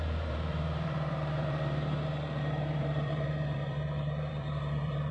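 Kubota rice combine harvester's diesel engine running with a steady drone.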